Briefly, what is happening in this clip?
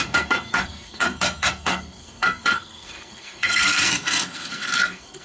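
Bricklayer's steel trowel clinking and tapping on bricks and scraping through mortar.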